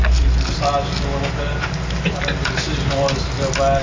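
Meeting-room sound: faint, indistinct voices in short snatches, with several sharp clicks and rustles over a low hum.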